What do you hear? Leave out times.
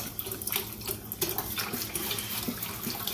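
Chicken broth pouring from a carton into a stainless saucepan of butter-and-flour roux.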